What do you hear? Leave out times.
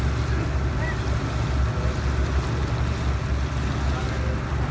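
Steady low rumble of a boat under way on a lake, with water washing and wind on the microphone.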